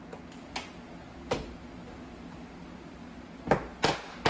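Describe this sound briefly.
About a dozen sharp knocks on wooden crown molding, spaced irregularly and partly in quick pairs and threes, as it is fitted and fastened against the ceiling.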